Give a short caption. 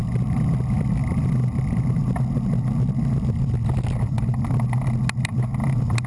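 Loud, steady wind rumble on a bike-mounted GoPro camera moving at racing speed.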